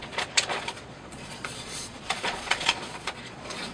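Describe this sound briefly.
A Spyderco Para Military 2 Maxamet knife blade slicing through newspaper.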